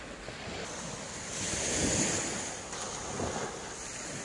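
Small sea waves breaking and washing up a sandy beach, with one wave surging in louder about two seconds in, and wind buffeting the microphone.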